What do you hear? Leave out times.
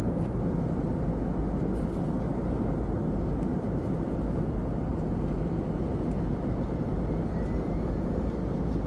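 Steady cabin noise inside an Airbus A321neo airliner: engine and airflow noise with a low hum underneath, unchanging throughout.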